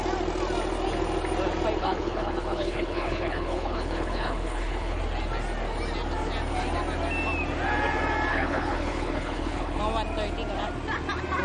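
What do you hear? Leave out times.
Engines of an eight-wheeled armoured vehicle and military utility vehicles running as they drive past, a steady low drone, with scattered voices and calls from the spectators over it.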